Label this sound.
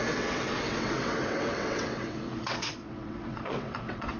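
heat gun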